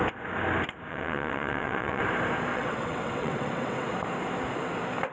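Machinery running with a steady rushing noise, broken by brief drop-outs near the start and just before the end, with one sharp click about three and a half seconds in.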